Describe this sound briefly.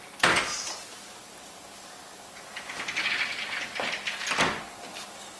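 Sliding wardrobe door rolling along its track and knocking against its stops.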